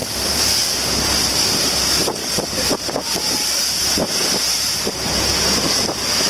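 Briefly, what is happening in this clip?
Wind buffeting the microphone over the rush of water and waves from a boat running fast on open sea, with a steady low drone underneath.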